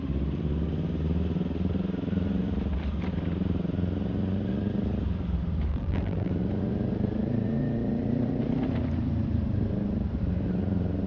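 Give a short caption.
Kawasaki Ninja 400 parallel-twin motorcycle engine under way.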